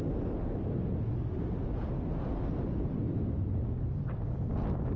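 Wind buffeting the microphone: a steady, loud low rumble, with a few sharper crackles near the end.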